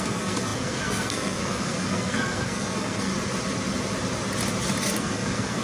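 JACK industrial lockstitch sewing machine running steadily as fabric is stitched, an even mechanical hum.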